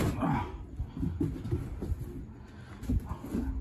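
Cardboard lid of a large boxed RC truck being slid off: a sudden loud scrape at the start, then softer cardboard rubbing and a few light taps.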